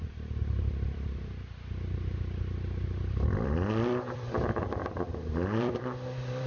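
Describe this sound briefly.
Volkswagen Golf R Mk6's turbocharged 2.0-litre four-cylinder through a Fi Exhaust turbo-back valved exhaust with catless downpipe, heard at the tailpipes as it is blipped repeatedly, each rev rising sharply and falling back to idle.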